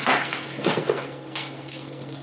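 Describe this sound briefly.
Handling noise.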